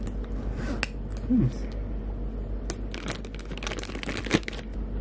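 A few sharp clicks of small items being handled, then a dense run of crinkling from a clear plastic bag being handled, the bag holding a shoulder strap with a metal clip, over a steady low hum.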